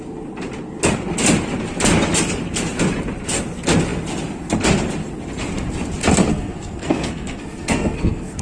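Irregular knocks and thuds of work on a building slab's steel formwork and rebar, roughly one or two a second, over steady background noise.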